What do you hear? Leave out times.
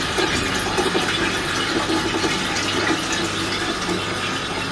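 Milky liquid poured slowly from a plastic jug through a cloth-lined strainer into a pot in a steel sink: a faint, steady trickle of liquid.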